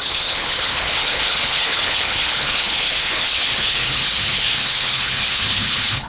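Compressed air hissing out of a pneumatic mower lift table as it is let down: a steady hiss that cuts off abruptly near the end.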